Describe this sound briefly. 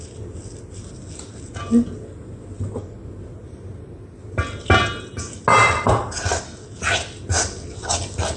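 A fork scraping and clinking against a stainless steel mixing bowl as a thick fish-paste batter is stirred, in irregular short strokes with pauses between.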